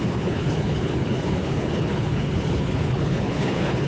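Steady low rumble of an R142 subway car running through a tunnel, heard from inside the car, with a faint steady whine above the rumble.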